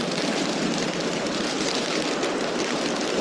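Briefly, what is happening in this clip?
Steady crackling hiss of a snowstorm.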